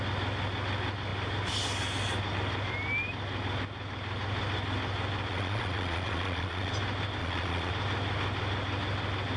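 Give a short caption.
Fire engine's diesel engine running steadily at close range, a loud low hum.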